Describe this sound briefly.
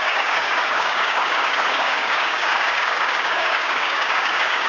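Audience applauding, a steady, dense clapping that holds at an even level.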